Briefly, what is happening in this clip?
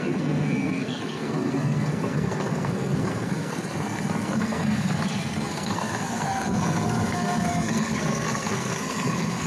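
Steady rumble and hiss of a model railway exhibition hall, with faint distant voices mixed in.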